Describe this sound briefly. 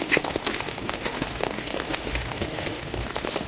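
Footsteps crunching through wet snow and slush, with dense irregular crackling and a few soft low thuds.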